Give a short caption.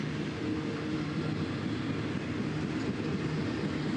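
Double-stack container freight train's well cars rolling past on the rails: a steady rumble with a low, even hum.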